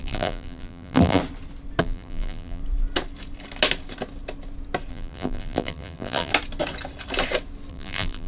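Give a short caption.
Foil trading-card pack wrappers crinkling and tearing open as packs and cards are handled on a table: an irregular string of sharp crackles and clicks, a few of them loud.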